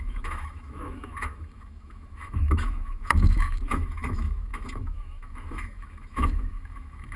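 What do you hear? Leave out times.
Wind buffeting the microphone and water splashing along a sailboat's hull, with a few sharp knocks at irregular moments.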